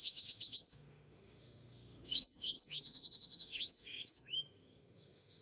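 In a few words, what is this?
canary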